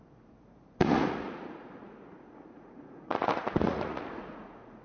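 Aerial fireworks bursting: one sharp bang about half a second in that echoes as it fades, then a quick run of sharp pops about three seconds in, fading away.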